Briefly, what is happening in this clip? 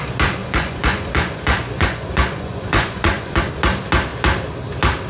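Kitchen knife slicing a cucumber thinly on a cutting board.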